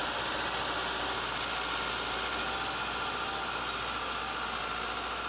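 Massey Ferguson 385 tractor's diesel engine running steadily under load as it pulls a 13-tine tiller through the soil, fading gradually as it moves away.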